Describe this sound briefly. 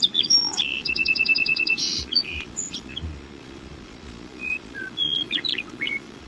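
Small birds singing.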